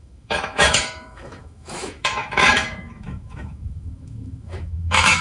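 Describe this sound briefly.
Irregular sharp metal clinks and taps, a dozen or so spread unevenly with gaps between, some ringing briefly: a steel drift and hardware knocking against a cast-aluminium oil pan while the pan gasket is lined up on an LS engine block.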